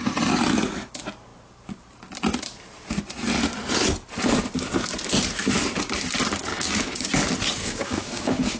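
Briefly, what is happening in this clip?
A cardboard box being opened by hand, its packing material crinkling and tearing, with irregular scrapes and knocks throughout.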